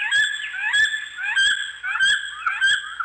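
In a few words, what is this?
dog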